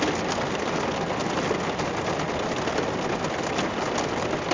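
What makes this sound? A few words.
rain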